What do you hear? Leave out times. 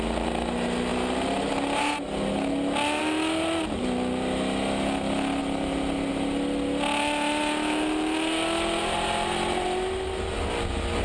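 Race car engine heard from inside the cockpit at full racing pace, its note climbing through each gear and dropping at the gear changes, with one spell where the revs fall away before climbing again.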